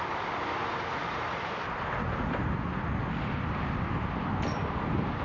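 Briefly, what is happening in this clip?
Vehicle engines and road noise on a driving course, across several edited clips that cut abruptly.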